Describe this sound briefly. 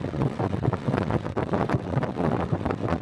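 Wind buffeting the microphone of a Piaggio MP3 three-wheeled scooter at road speed, over its engine and tyre noise; the rumble gusts and crackles steadily.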